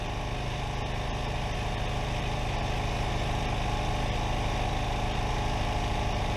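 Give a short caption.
Steady engine noise from a John Deere 3032E compact tractor working close to a log splitter's small gas engine.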